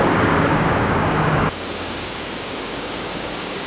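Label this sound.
background noise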